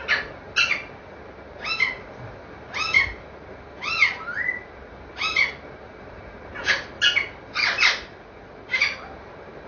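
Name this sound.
parakeet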